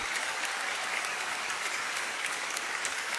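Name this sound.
applause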